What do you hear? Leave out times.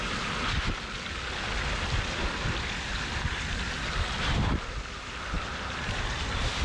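Recumbent trike's wheels rolling through shallow floodwater: a steady rush of spray and splashing, with wind buffeting the microphone.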